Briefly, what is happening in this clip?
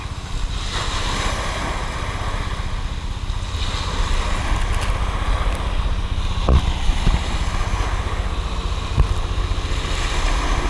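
Small waves washing up the beach in a steady wash, with wind on the microphone. A few short sharp knocks break through.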